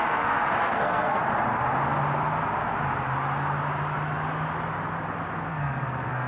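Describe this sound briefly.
Street traffic.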